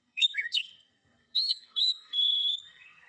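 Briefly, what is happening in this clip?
Oriental magpie-robin singing loud, clear whistled phrases: quick slurred notes and a held whistle in short bursts separated by pauses, with softer, lower warbling in between.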